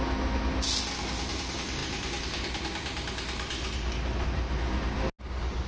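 Steady engine-room machinery drone with the fast rattle of a pneumatic impact wrench working on flange-cover nuts, and a short hiss about half a second in. The sound breaks off for an instant near the end.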